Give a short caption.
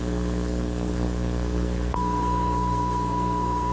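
Broadcast dead air: a faint low hum.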